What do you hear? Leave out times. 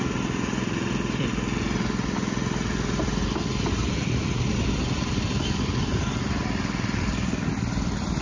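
Small portable petrol-engine water pump running steadily, dewatering the work area behind a jumbo-bag cofferdam.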